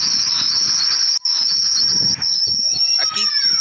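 A steady high-pitched chirring hiss over a video-call line, with faint indistinct background mumble. The audio drops out briefly about one and a half seconds in, and a voice starts near the end.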